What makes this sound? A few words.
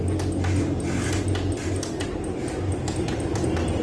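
television power supply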